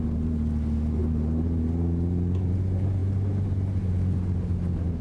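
Subaru Impreza STI's turbocharged flat-four engine droning at steady revs, heard from inside the cabin while driving, with road noise underneath.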